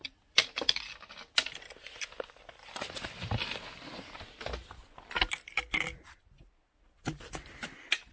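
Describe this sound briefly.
Trekking-pole tips clicking and knocking irregularly on rock, with boots scuffing and gear rustling during a scramble down a rocky trail.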